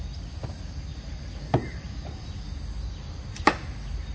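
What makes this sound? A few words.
digging tool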